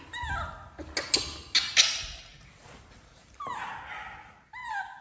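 Baby monkey making three short, high whimpering calls, each falling in pitch: one about half a second in and two near the end. A few faint clicks come in between.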